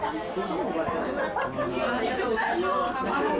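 Background chatter of other people in a restaurant: several voices talking indistinctly and overlapping, with no single voice standing out.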